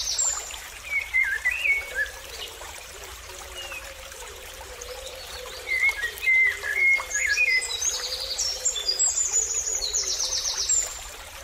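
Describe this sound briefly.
Birds chirping over a steady rush of running water.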